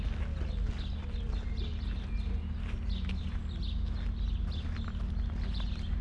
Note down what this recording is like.
sonic scape close to the cage, inside peacocks, chickens, duck, steps around and spoken words, free birds